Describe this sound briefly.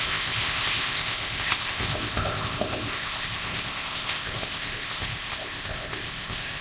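Dried anchovies (dilis) frying with garlic and onion in shallow oil in a nonstick wok: a steady high sizzle.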